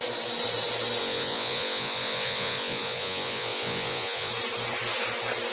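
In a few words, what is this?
drone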